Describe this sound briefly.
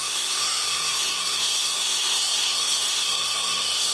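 XK X300 quadcopter's electric motors and propellers whining, the pitch wandering up and down as it flies about.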